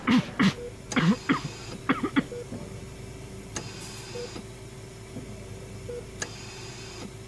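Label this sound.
patient monitor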